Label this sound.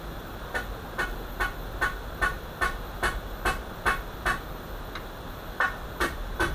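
tapping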